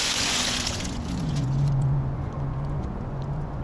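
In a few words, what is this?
leaves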